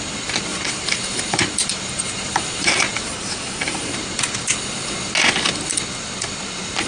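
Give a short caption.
Plastic LEGO bricks clicking and clacking as they are handled and pressed together, in irregular sharp clicks, some in quick pairs, over quiet room tone.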